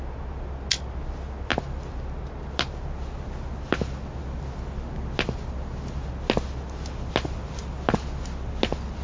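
Footsteps of hard-soled shoes on a wooden floor: sharp single taps about one a second, slightly uneven, over a faint low hum.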